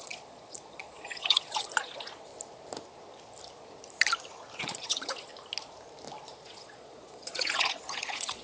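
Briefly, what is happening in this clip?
Canoe paddle strokes in calm river water.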